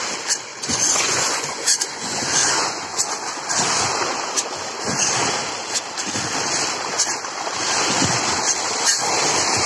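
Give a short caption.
A crowd of pangas catfish splashing at the pond surface as they feed: a continuous churning of water with many small slaps and splashes.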